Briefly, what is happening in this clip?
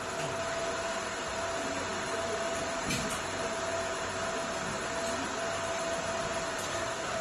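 CO2 laser marking machine running steadily with a whirring hum and a steady high tone while it marks an MDF board.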